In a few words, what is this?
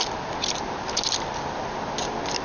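flying squirrel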